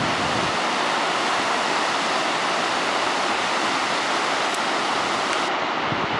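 Steady rushing of the River Tyne in spate, its brown floodwater swollen after heavy rain and breaking over rapids.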